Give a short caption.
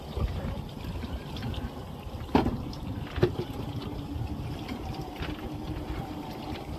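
Wind and water splashing against a small boat's hull.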